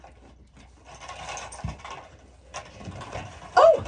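Rattling clatter as lambs are handled on a livestock weighing scale, in two stretches about a second and three seconds in, with a low thump around two seconds. A short lamb bleat comes just before the end.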